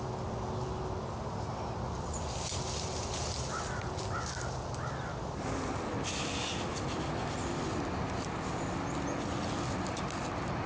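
Outdoor ambience: a steady low rumble, with scattered faint clicks and three short bird calls about three and a half to four and a half seconds in.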